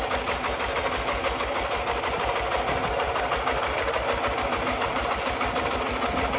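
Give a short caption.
Kubota RT140 walking tractor's single-cylinder diesel engine running steadily with an even, fast thudding beat, under load as it pulls a plough through dry soil.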